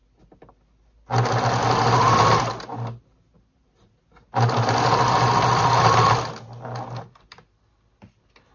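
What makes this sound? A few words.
sewing machine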